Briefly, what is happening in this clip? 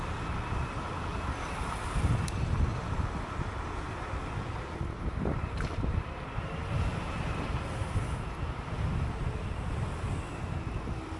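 Wind rumbling on the microphone and road noise from a Teverun Fighter 11 electric scooter being ridden, with a faint steady high whine and a few sharp clicks.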